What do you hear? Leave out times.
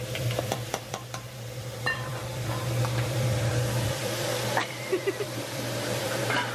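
Food sizzling on a hot cooking surface, with scattered sharp clicks of metal utensils, over a steady low hum.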